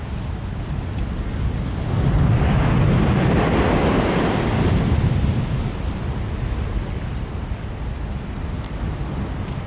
青岐, Lieyu Township - sound of the waves
Sound of the waves
Zoom H2n MS +XY